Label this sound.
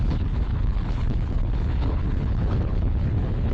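train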